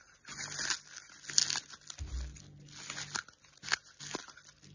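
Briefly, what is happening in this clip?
Plastic bubble wrap crinkling and rustling in the hands as a parcel is unwrapped, with irregular crackles throughout.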